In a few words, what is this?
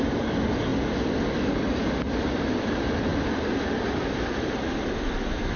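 freight train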